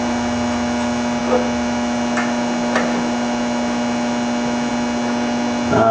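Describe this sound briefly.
Hand-lever arbor press being pulled down to press a tapered roller bearing cup into a front wheel hub, giving a few light clicks.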